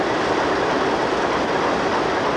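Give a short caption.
Diesel-electric locomotive engines running steadily, a loud, even mechanical noise.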